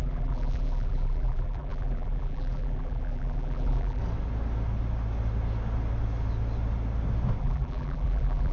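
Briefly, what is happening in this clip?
MAN truck's diesel engine running while driving, a steady low drone over road noise, its pitch shifting a few times as engine speed changes.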